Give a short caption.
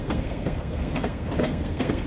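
Freight train cars (covered hoppers and tank cars) rolling past close by: a steady rumble of steel wheels on rail with frequent clicks as the wheels cross rail joints.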